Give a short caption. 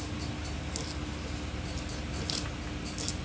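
Pot of soup broth at a rolling boil: irregular small pops and ticks of bursting bubbles over a steady low hum.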